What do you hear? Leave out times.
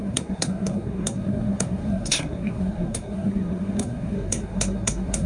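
Light metallic clinks and taps of steel tongs and a bending bar against a hot iron bar being wrapped into a coil on an anvil, scattered irregularly, over a steady low hum.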